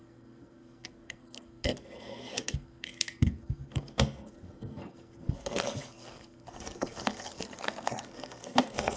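Plastic shrink-wrap on a cardboard trading-card box being slit with a box cutter and torn off: scattered clicks and taps at first, then from about halfway on a steady crinkling and crackling of plastic.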